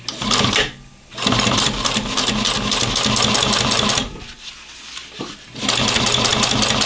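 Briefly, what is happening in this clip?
Juki DNU-1541 industrial walking-foot sewing machine stitching through leather, a few short spurts first.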